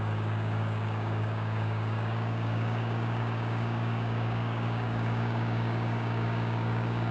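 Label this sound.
tractor engine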